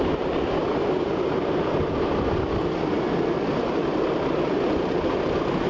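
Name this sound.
diesel locomotive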